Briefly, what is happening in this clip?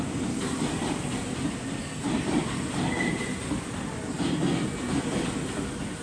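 Meitetsu 2200 series electric train moving past the platform, its wheels rumbling over the rail joints in repeating surges.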